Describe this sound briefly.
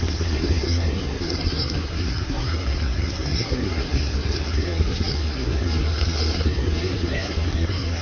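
Outdoor ambience: a steady low rumble with faint, short high-pitched chirps scattered throughout.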